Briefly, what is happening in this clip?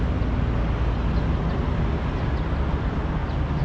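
Road traffic: motor vehicle engines running close by as a steady low rumble.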